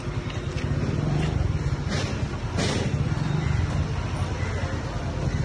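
A 7.5 kW portable petrol generator running steadily with a low, even rumble. There are a couple of brief sharper noises near the middle.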